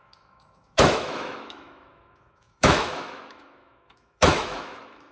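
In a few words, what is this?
pistol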